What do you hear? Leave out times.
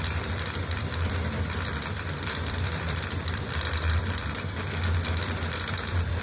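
Custom CoreXY 3D printer running a high-speed print at 600 mm/s with 80k acceleration: the stepper motors and belt-driven print head make a fast, continuous rattling buzz as the head darts back and forth, over a steady hum.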